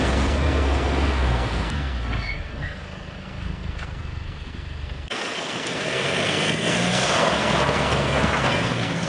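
Four-wheel-drive vehicles driving off-road: an engine running under load with a loud rushing noise as the vehicle pushes through water, then an abrupt change about five seconds in to another engine straining up a dirt track.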